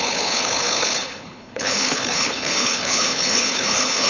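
Electric blender puréeing pumpkin soup: a steady motor whine that cuts out about a second in, then starts again half a second later and keeps running.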